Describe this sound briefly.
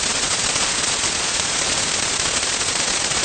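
Steady, loud static hiss, strongest in the treble and unchanging throughout, covering any other sound.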